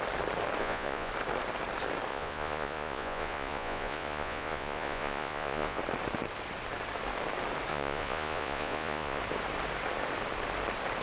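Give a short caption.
Torrential rain pouring steadily onto wet city streets and pavements: a dense, even hiss of falling water.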